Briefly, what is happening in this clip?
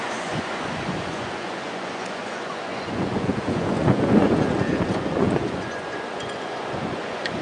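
Blizzard wind buffeting the microphone.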